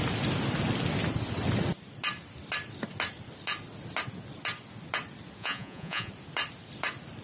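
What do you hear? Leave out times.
Field recordings of the countryside, cut together. First a steady rushing noise with a low rumble.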